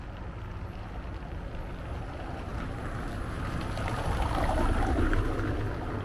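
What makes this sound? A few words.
vehicle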